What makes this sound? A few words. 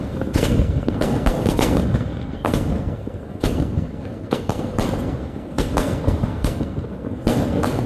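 firecrackers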